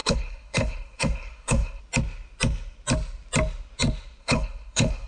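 Steady chopping strokes on wood, evenly paced at about two a second, around a dozen in a row.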